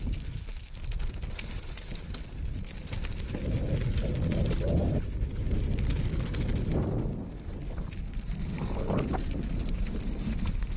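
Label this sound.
wind noise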